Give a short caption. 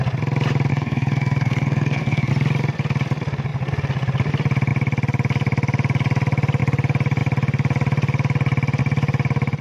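Small motorcycle engine running at a steady, even speed while being ridden.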